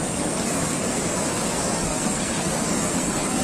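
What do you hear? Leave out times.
Whitewater rushing steadily through the rapids of an artificial slalom kayak course, a constant loud churning of foaming water.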